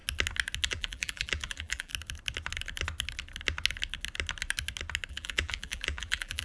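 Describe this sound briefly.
Continuous typing on a 60% mechanical keyboard: a frosted acrylic Tofu 60 case with an aluminium plate and case foam, FFF switches lubed with 205g0 and fitted with Durock films, and Durock v1 stabilisers. A steady stream of keystroke clacks.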